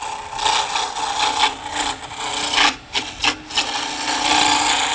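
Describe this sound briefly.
A turning tool cutting a spinning aromatic cedar blank on a wood lathe: a continuous rasping scrape, dropping out briefly a few times as the tool comes off the wood.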